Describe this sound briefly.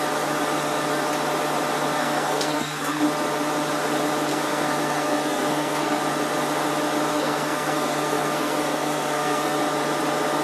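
Laser cutter running: a quieter start with a few clicks.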